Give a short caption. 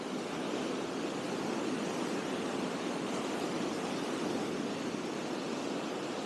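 Surf breaking and washing up a sandy beach.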